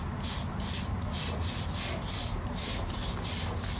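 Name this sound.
toothbrush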